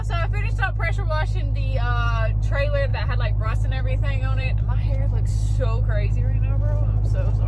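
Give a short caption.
Steady low drone of a Chevy pickup's engine and road noise heard inside the cab while driving, under a woman's voice.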